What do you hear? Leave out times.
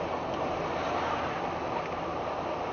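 Steady engine and road noise heard inside the cab of a 1985 Fiat Ducato-based Hobby 600 motorhome cruising at about 74 km/h.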